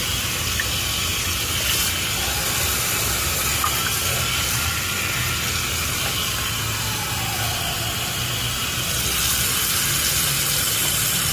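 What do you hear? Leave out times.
Bathroom tap running steadily, the stream splashing onto a plastic waterproof phone pouch and into the sink basin.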